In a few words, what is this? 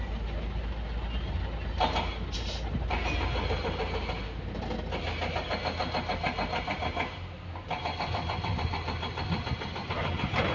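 dump truck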